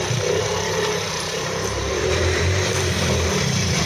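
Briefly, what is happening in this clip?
A Honda Magna 50's small single-cylinder four-stroke engine, bored up with a Daytona cylinder, running as the bike is ridden around.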